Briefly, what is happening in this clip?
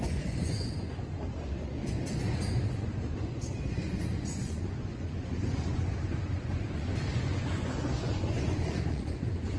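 Intermodal freight train of double-stack container cars and trailer-carrying flatcars rolling past close by: a steady, loud rumble of steel wheels on rail with irregular clicks and clacks as the wheels pass over the rail joints.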